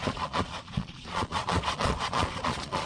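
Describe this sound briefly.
Bristle brush scrubbing inside a leather loafer in quick back-and-forth strokes, brushing out mold from the lining.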